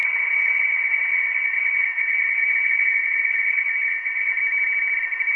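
Radioteletype (RTTY) data signal heard through an Icom 7300 shortwave receiver in USB: a fast, even warble as the transmission flips between two close tones near 2 kHz, over steady band hiss.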